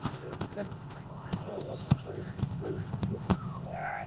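Football being struck by players' boots in a quick one- and two-touch passing drill on grass: a run of sharp thuds about every half second, the loudest near the end, with players' shouts between.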